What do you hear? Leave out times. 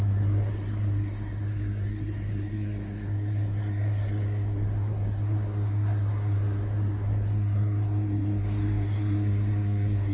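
Boat's outboard motor running at a steady speed under way, a constant low hum.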